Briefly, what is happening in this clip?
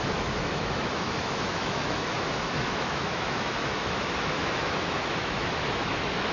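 Sea waves breaking and washing onto a sandy shore: a steady rushing noise, with wind buffeting the microphone.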